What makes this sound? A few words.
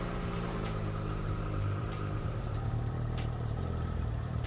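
car engine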